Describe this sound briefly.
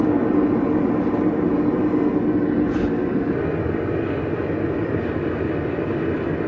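Gas burner of a small crucible furnace running steadily, heating scrap brass to melting, with a few sharp clicks.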